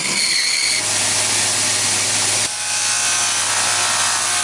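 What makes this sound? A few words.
bandsaw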